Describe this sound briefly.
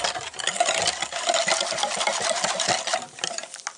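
Stainless wire whisk beating a thin egg-yolk and milk mixture in a glass bowl, with fast rattling clicks of the wires against the glass. It goes in two spells, a short one, a brief pause.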